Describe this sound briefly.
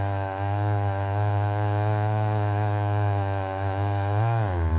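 McCulloch Mac 850 two-stroke chainsaw running at full throttle while cutting into a bluegum log, its engine pitch wavering up and down as the chain loads in the wood.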